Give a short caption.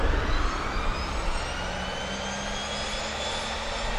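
Quest Kodiak 100's Pratt & Whitney PT6A-34 turboprop starting up.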